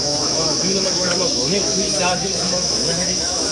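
Steady high-pitched insect chorus running without a break, with several people talking in the background underneath.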